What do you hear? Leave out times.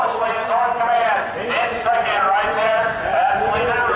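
Race announcer's voice over a public-address loudspeaker, calling the harness race rapidly and without pause.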